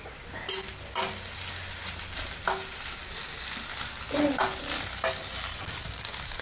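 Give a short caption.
A steel spatula stirring fried potatoes and eggs in a metal kadai, scraping and knocking against the pan in about eight irregular clinks, some of them briefly ringing. A faint steady hiss runs underneath.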